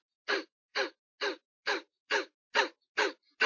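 Kapalabhati (yogic "fire breath") breathing: short, forceful exhales out of the nose in an even rhythm, about two a second. Each exhale is followed by a silent passive inhale.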